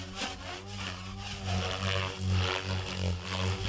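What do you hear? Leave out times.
Goblin RAW 500 electric RC helicopter flying 3D aerobatics: the main rotor blades whoosh and chop and the electric motor whines, the pitch and loudness surging and dropping with each manoeuvre.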